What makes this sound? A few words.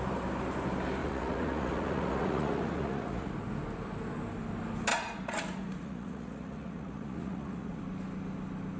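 workshop noise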